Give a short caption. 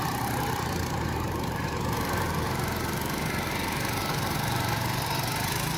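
Small engine of a mini two-wheel tractor pulling a loaded trolley, running steadily throughout with a low engine note and a higher hum above it.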